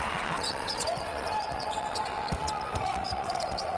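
A basketball being dribbled on a hardwood court, heard as scattered low bounces with short high squeaks from players' sneakers, over steady arena background noise. A faint steady tone comes in about a second in.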